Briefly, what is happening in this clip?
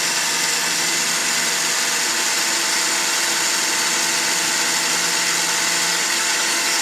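Central Machinery (Harbor Freight) 7x10 mini lathe running at high speed in forward, its motor and change gears driving the lead screw with a steady whine.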